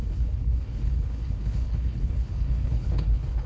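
A steady low rumble of wind on the microphone.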